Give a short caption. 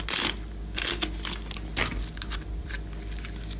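Plastic piping bag filled with slime crinkling and tearing as hands squeeze and pull it open.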